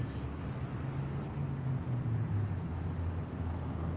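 Low, steady engine rumble whose pitch drifts slightly up and down.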